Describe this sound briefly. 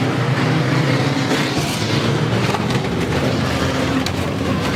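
Banger racing cars' engines running and revving continuously as they race.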